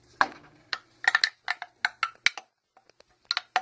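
A spatula scraping and knocking against a glass measuring cup as the last of the chicken broth is cleared out into the soup pot: a quick, irregular run of sharp clicks and taps.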